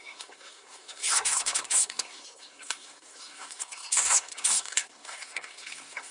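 Light metallic clinks and scrapes of hands working the nuts and studs on a pickup's rear brake drum hub, with two louder bursts of metal clatter about two seconds and four seconds in.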